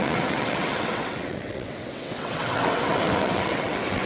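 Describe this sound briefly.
Small sea waves breaking and washing up over a sandy shore.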